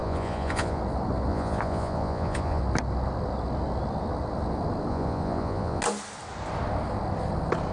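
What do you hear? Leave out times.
Two shots from a Beeman spring-piston break-barrel pellet rifle, each a single sharp crack.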